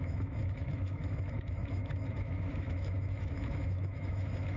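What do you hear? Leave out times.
Steady, loud, muffled rumble of a bicycle rolling on wet pavement, picked up by a camera mounted on the seat post: tyre and road vibration carried through the frame.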